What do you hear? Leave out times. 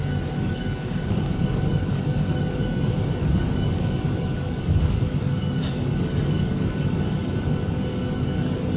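Cabin noise inside a Boeing 737 taxiing on the ground.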